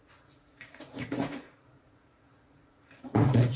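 Handling noise from working a grosgrain ribbon bow on a metal duck-bill hair clip: a soft rustle about a second in, then a louder knock and clatter near the end.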